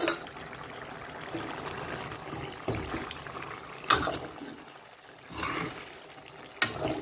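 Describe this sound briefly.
Steel ladle scraping and knocking against an aluminium pot as a thick chicken curry is stirred, in repeated sharp clinks.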